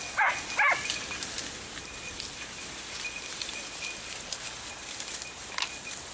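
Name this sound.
dog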